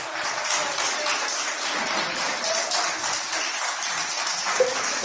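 An audience applauding, many hands clapping together in a steady dense wash; a short voice or shout cuts through about five seconds in.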